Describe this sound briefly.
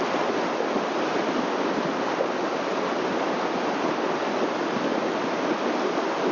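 Steady rush of flowing water, even and unbroken.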